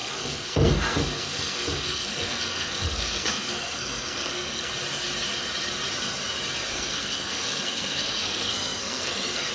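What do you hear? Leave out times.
Water from a handheld shower head running steadily into an empty bathtub, the stream played over a hand to test its temperature.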